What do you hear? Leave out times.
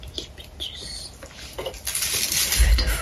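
Close-miked whispering with the crackle and rustle of dry leaves being handled right at the microphone.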